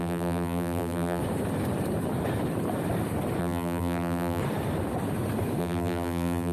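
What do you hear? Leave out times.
Wind rushing over the camera microphone of a mountain bike going downhill, mixed with the tyres rolling over sandy dirt trail. A loud, steady deep rush with faint scattered ticks and no letup.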